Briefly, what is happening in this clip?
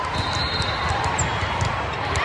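A volleyball rally in a large, echoing gym: the ball is struck by hands and forearms several times, and sneakers give short squeaks on the hardwood court.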